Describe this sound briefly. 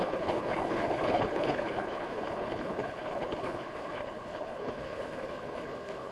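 Electric motor and propeller of a Fun Cub RC plane heard from its onboard camera: a loud whine that swings up and down in pitch again and again as the throttle is worked, with rushing air underneath.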